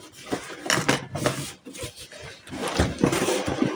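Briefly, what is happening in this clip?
Crumpled kraft packing paper rustling and crackling in repeated bouts as it is pulled out of a cardboard box.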